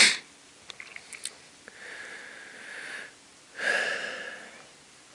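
A person near the microphone sniffs sharply, then breathes out twice, slowly and audibly. A few faint clicks come between the sniff and the breaths.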